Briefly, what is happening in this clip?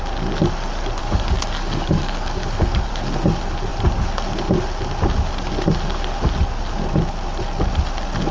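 Rain falling on a stationary car, heard from inside the cabin.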